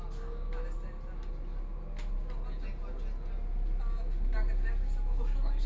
Neuhauser Straße, 慕尼黑德國 - S- Bahn
S- Bahn, Line S8, In the compartment
6 May 2014, ~21:00